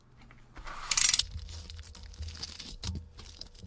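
A padded paper envelope being torn open, with one loud rip about a second in, followed by softer crinkling and rustling of the plastic packs as the contents are handled.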